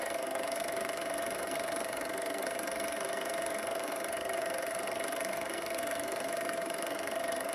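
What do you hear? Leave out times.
Super 8 film projector running: a steady mechanical whirr of the motor and film transport, with a constant hum, unchanging throughout.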